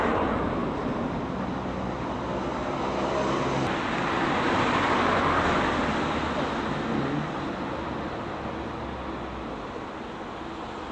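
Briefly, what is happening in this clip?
Road traffic passing close by, with vehicles swelling up and fading away several times over a steady background of traffic noise.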